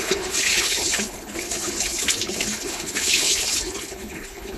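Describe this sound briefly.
Tap water pouring steadily into a tub, with wet clothes being sloshed, rinsed and wrung by hand, and several louder splashes along the way.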